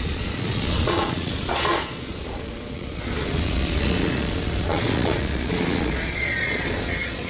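Steady hiss and crackle of arc welding in a steel fabrication shop, broken by a few short knocks of metal.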